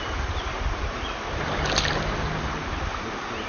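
Stream water running steadily over the riffles, with a brief splash about one and a half seconds in as a rainbow trout is let go from the hand back into the current.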